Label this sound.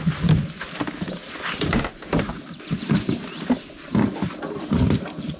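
kitchen handling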